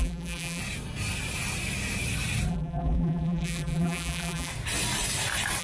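Aerosol can of flat clear coat spraying in several long hissing bursts with short pauses between them, the longest pause about three seconds in.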